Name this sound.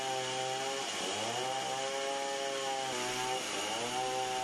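band saw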